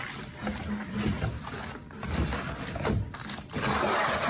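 Packing sounds: a crinkly foil bag rustling and crumpling as it is handled and set into a cardboard shipping box. The rustle is loudest about three-quarters of the way through.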